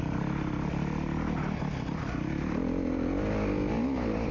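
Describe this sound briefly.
Dirt bike engine running as the bike is ridden, its pitch rising and falling with the throttle.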